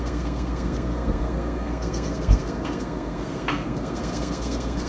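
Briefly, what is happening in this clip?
Marker tip scratching and rubbing on paper as butterfly wings are coloured in with back-and-forth strokes, faint over a steady low hum.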